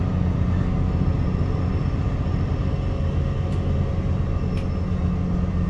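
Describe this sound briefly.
Alexander Dennis Enviro200 MMC single-deck bus heard from inside the passenger saloon, its diesel engine running as the bus drives along.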